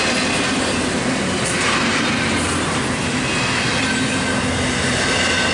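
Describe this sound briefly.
Double-stack intermodal well cars of a long freight train rolling past slowly: a steady rolling noise with wheels squealing in thin high tones, and occasional clicks from the wheels.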